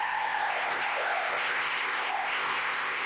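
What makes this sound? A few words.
audience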